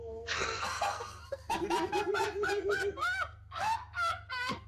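A held sung note breaks off about half a second in, and people burst out laughing. A breathy outburst comes first, then quick, rhythmic 'ha-ha' laughter from at least two voices.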